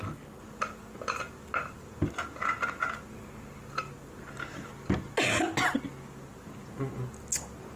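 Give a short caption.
Eating at a table: a spoon and fork clicking and scraping against plates in scattered short knocks.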